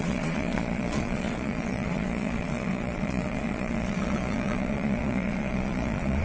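Steady hum inside the passenger saloon of a Class 345 Aventra electric train.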